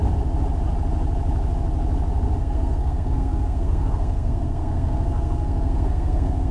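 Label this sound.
motorcycle engine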